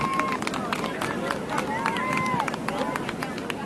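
Voices shouting across an outdoor soccer field, with two long drawn-out calls, one at the start and one about two seconds in, over scattered sharp clicks.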